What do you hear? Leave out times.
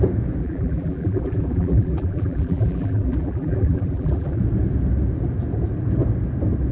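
Siemens Nexas electric multiple-unit train running steadily along the track: a continuous low rumble of wheels on rail, with a few faint clicks.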